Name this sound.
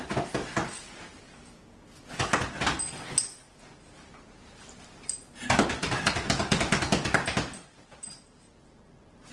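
dog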